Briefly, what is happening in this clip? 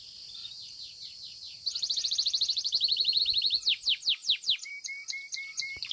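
Belgian domestic canary singing: long phrases of fast, high trills and rapid repeated notes, with short pauses between them.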